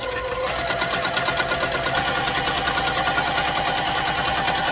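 Electric sewing machine stitching a straight seam through two layers of quilting cotton, its needle moving at a fast, even rhythm over a steady motor whine. It picks up speed in the first second and stops abruptly near the end.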